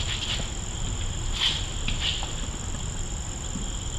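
Insects singing with a steady high-pitched drone, with two faint clicks from a ratchet on a long socket extension working on a starter bolt about a second and a half and two seconds in.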